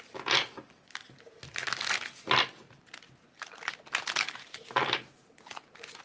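A tarot deck being shuffled by hand, overhand style: cards slapping and sliding against each other in a quick run of short, irregular bursts.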